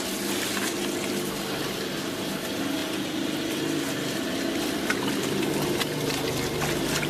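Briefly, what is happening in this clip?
Sesame washing machine running: water and washed sesame seeds pour in a steady stream from its steel discharge spout into a stainless-steel bin, over a steady low machine hum.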